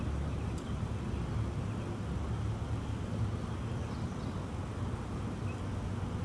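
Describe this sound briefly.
Outdoor air-conditioner condensing unit running, compressor and condenser fan giving a steady low hum, while it is charged with refrigerant.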